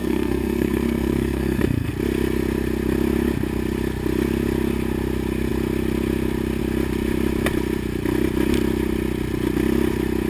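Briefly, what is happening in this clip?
Quad (ATV) engine running steadily while riding, heard low and muffled, easing off and back on the throttle a few times.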